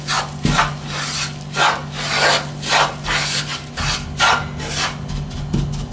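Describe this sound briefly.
A wooden spoon scraping and pushing across a nonstick frying pan in repeated strokes, stirring flour into melted butter to form a crumble.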